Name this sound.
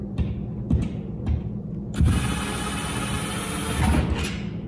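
cordless drill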